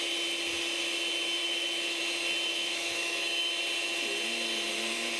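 Small electric stand mixer running steadily at one speed, beating brownie batter in its steel bowl: a constant motor hum with a high whine over it.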